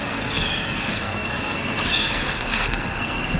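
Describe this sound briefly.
Steady high insect drone, two even tones held throughout, over outdoor background noise.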